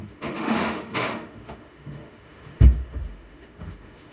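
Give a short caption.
Handling noises from cleaning a hotel room: scattered knocks and thumps.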